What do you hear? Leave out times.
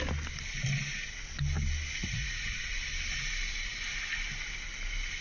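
Underwater sound picked up by a camera in its waterproof housing: irregular low rumbles of water moving around the camera and the swimming diver, with a steady high hiss and scattered sharp clicks.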